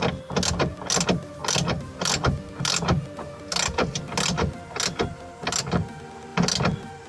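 Socket ratchet wrench clicking in short bursts, a little under two a second, as the sunroof's mounting bolts are tightened into the car roof.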